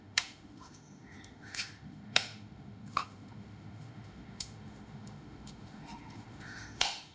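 Metal spoon clinking against a glass bowl and plate as raw chicken pieces are scraped in: about half a dozen sharp clicks spread a second or so apart, over a low steady hum that stops near the end.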